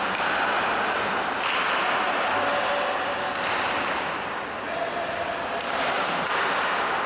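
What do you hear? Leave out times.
Ice hockey play in a large, echoing rink: a steady wash of skates scraping the ice and hall noise.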